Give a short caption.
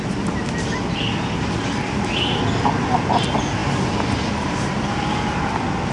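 Hens clucking.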